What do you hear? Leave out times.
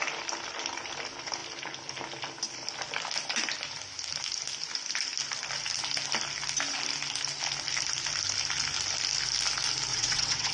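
Nylon sago pearls (sabudana) deep-frying in hot oil.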